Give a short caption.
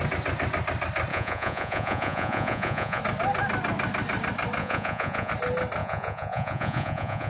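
A small diesel farm tractor's engine running with a rapid, even knock as it hauls a heavy load of a large metal drum and riders up a steep stone footpath.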